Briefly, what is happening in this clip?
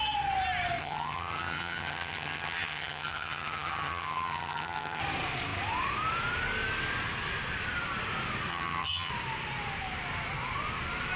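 Emergency vehicle siren on a slow wail: each cycle rises quickly.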